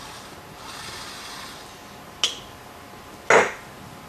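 Drink can held in a robot arm's gripper set down on a wooden tabletop: a light click about two and a half seconds in, then a single louder knock near the end.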